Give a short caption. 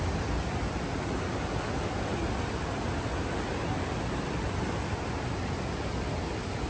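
Johnston Creek rushing over rapids: a steady, loud roar of whitewater.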